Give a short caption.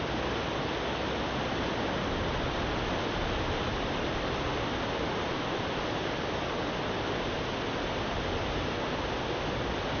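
Water rushing steadily over a rocky sill, a constant loud noise.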